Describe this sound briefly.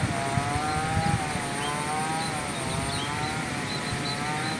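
A distant engine droning steadily, its pitch wavering slowly up and down.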